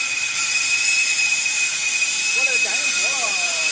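Steady factory machinery noise: a constant hiss with a high, unchanging whine. A person's voice speaks briefly over it in the second half.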